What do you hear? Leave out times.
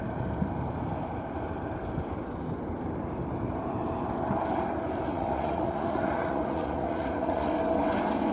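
Airbus EC120B single-turbine helicopter flying display manoeuvres overhead, its turbine and rotors running steadily.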